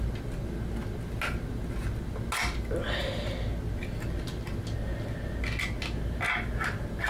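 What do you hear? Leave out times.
Crosman C11 CO2 airsoft pistol being handled while its CO2 cartridge is fitted and secured in the grip: irregular sharp clicks and knocks in clusters, with quiet gaps between them.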